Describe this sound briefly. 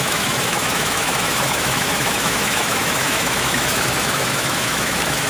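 Steady rush of warm spring water running out of the rocks at the spring's source.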